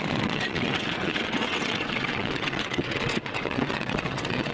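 Steel floor jack rolling across concrete with a truck rear axle on it: a steady rumbling rolling noise with many small rattling clicks.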